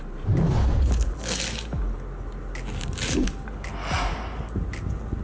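Knife cutting green beans on a wooden chopping board, with the clatter and rustle of the cut beans being pushed together by hand: irregular knocks and clicks, the heaviest about half a second in and a sharp knock past the middle.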